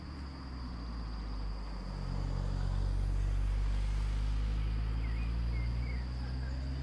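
Motor vehicle engine running at a steady, unchanging pitch, swelling about one and a half seconds in and easing off slightly near the end.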